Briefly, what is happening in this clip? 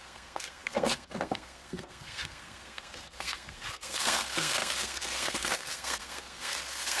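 Footsteps and handling noise from a handheld camera.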